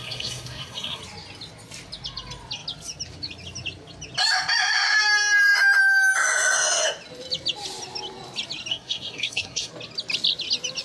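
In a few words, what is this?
rooster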